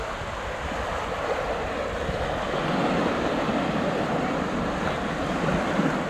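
Surf washing on the beach as a steady rush, with wind buffeting the microphone that eases about two and a half seconds in.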